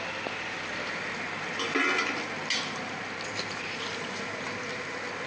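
Raw-banana koftas sizzling in hot oil in a kadai, a steady frying hiss. A loud metallic clatter comes about one and a half seconds in, with a sharp click just after.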